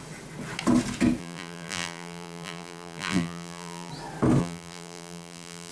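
Handling knocks from a sock aid, its chrome wire cage and wooden base clacking as a sock is worked over the cage: a handful of short knocks, the loudest about four seconds in.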